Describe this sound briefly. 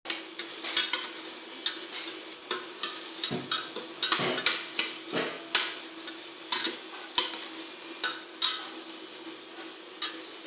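Metal spoon stirring and scraping in a stainless steel pot, with many quick clinks against the pot and a light sizzle of garlic and small shrimp stir-frying.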